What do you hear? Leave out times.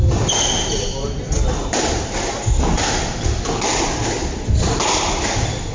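Squash rallies in a reverberant court: the ball struck sharply by rackets and thudding off the walls and glass, again and again, with athletic shoes squeaking on the wooden floor.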